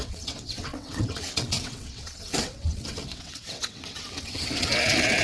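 A farm animal's call: one long, wavering cry lasting about a second, starting about four and a half seconds in, over scattered knocks and clatter.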